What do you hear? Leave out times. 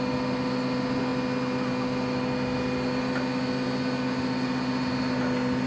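Quint fire truck's engine and aerial ladder hydraulics running as the aerial is raised and extended: a steady drone with held whining tones.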